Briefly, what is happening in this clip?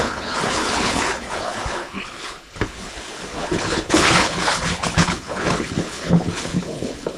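A person breathing hard and grunting with effort while clambering over rock, with boots and gear scuffing and knocking on the stone.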